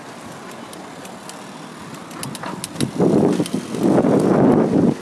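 Street noise heard from a moving bicycle, with a few light high clicks. About three seconds in, a loud rough wind buffeting on the microphone rises and takes over.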